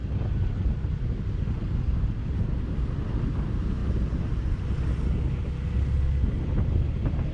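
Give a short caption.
Steady wind rush on the microphone of a moving motorcycle, with a low rumble underneath.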